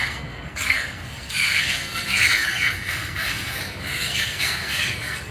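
A flock of parrots squawking in a tree, many harsh calls overlapping one after another with no pause.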